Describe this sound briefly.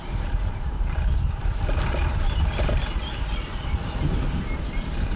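Wind buffeting the microphone in a steady, uneven low rumble while riding a bicycle, with a few short high chirps over it.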